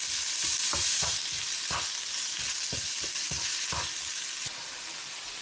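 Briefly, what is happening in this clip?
Minced beef and onions sizzling in a frying pan while a spatula stirs them, with frequent sharp clicks and knocks of the spatula against the pan.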